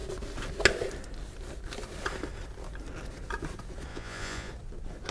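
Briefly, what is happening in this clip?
Hands working a cable in under plastic dash trim and the rubber floor mat.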